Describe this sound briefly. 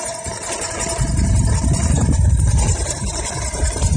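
Losi DBXL 1/5-scale electric buggy's Castle Creations Mamba XLX 8S brushless motor and drivetrain whining under load as it tows a heavy RC truck over asphalt. The whine rises in pitch as it speeds up.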